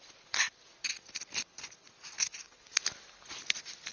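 Handling noise picked up by a wireless lavalier microphone as it is clipped onto a jacket: irregular scratchy rustles and small sharp clicks as fingers and the clip rub against the mic, the friction noise of handling a lapel mic.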